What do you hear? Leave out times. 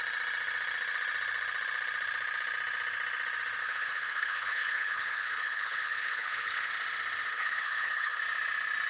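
Pop-pop toy steam boat running on water, its flame-heated boiler pulsing so fast it makes a steady high-pitched buzz.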